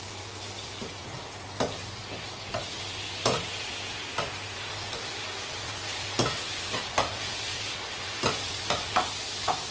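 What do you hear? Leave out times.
Chopped shallots and garlic sizzling in oil in a nonstick pan, with a steady hiss, while a utensil repeatedly clacks and scrapes against the pan as they are stirred.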